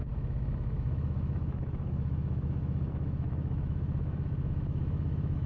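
Motorcycle engine running steadily while riding along the road, a low note with a fast, even pulse, under a rush of wind and road noise.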